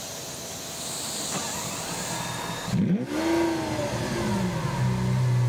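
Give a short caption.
Lamborghini Aventador LP700-4's V12 engine starting.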